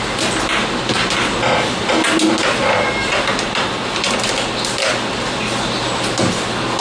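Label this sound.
cable handling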